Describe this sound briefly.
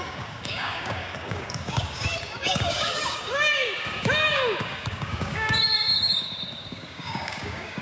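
Voices shouting and calling across a large echoing gym during a basketball game, with a basketball bouncing on a hardwood court and sneaker-floor knocks.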